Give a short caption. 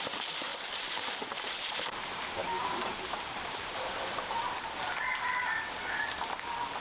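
Hot cooking oil sizzling and spattering with dense crackles, as peeled boiled quail eggs fry in a pan.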